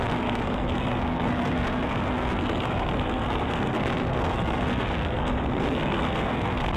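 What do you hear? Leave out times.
Evinrude outboard motor on a speedboat running steadily at speed while towing, mixed with rushing water from the wake and wind on the microphone.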